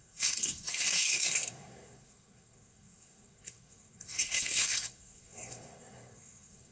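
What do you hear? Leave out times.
A heap of metal Geiger–Müller counter tubes clinking and jingling as a hand stirs through them in a plastic bag.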